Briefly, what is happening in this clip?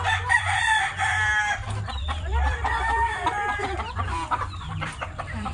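A flock of chickens, young roosters among them, clucking continually while feeding.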